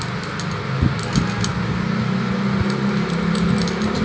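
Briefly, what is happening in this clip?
Metal wire clicking and scraping as galvanized and aluminium wire is twisted and wrapped by hand: scattered light metallic ticks, over a steady low hum.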